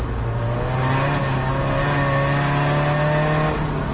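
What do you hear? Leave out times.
Tuned 250 bhp diesel SEAT Ibiza engine heard from inside the cabin, pulling hard under acceleration.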